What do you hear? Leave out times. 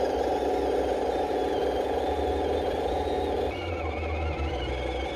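A 1/12-scale RC CROSS KrAZ 260 6x6 model truck driving through shallow water, its electric drivetrain giving a steady mechanical whine whose higher tone wavers in pitch as the speed changes. The sound shifts abruptly a few times.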